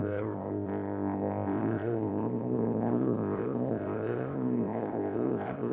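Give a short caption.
Propeller-driven biplane engine droning steadily in flight.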